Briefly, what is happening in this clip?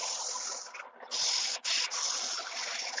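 Fine emery cloth rubbed by hand against a freshly bored steel part to polish it: two stretches of scratchy rubbing.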